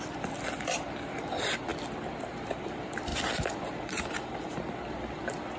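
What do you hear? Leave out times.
Close-up chewing and biting of a bacon quarter-pounder burger, with scattered short crunches and clicks.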